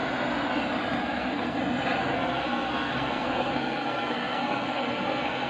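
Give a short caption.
Handheld butane flame-gun torch on a gas cartridge burning with a steady hiss while brazing a filter onto copper refrigeration pipe.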